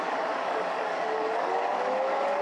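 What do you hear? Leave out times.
Mercedes-Benz O530 Citaro city bus heard from inside the passenger cabin: a steady mechanical drone with whining tones that rise and fall in pitch several times, plus a few faint clicks.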